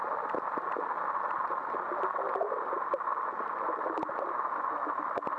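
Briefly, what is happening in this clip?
Steady rushing, gurgling water noise, with a few short wavering sounds rising out of it now and then.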